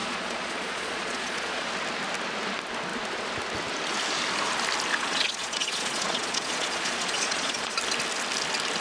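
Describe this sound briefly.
Campfire burning with a steady hiss and occasional sharp crackles.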